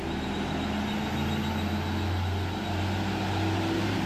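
Medium-duty box truck's diesel engine running steadily as the truck drives up and past at close range.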